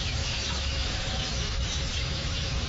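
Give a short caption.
Chickens clucking softly over a steady low rumble.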